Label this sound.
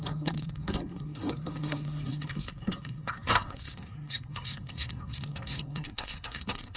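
hand tools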